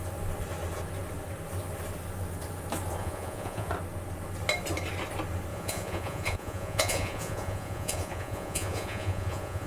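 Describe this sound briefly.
A spatula stirring and scraping rice, dal and vegetables frying in a pot, with light sizzling and scattered clicks of the spatula against the pot. A steady low hum runs underneath.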